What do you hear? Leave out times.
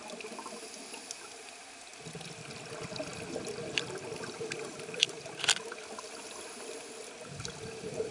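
Scuba diving sounds heard through an underwater camera housing.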